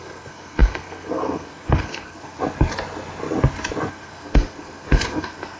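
Sharp single clicks or taps close to the microphone, about six of them roughly a second apart, over faint room noise.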